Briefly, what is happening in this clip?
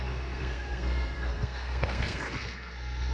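Hop-harvesting machinery running with several steady high whining tones.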